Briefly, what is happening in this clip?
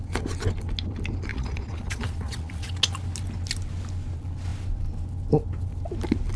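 Close-miked eating: a person biting and chewing a chocolate cupcake topped with marshmallow, with many sharp crackling clicks and wet mouth sounds over a low steady hum.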